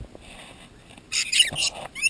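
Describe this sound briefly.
A flock of rainbow lorikeets chattering as they feed, in scattered bursts of short, high calls, with a few sharp clicks among them.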